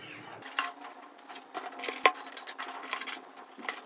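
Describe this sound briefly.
Small clicks and taps of a Samsung Galaxy phone's screen and frame being pressed and fitted together by hand.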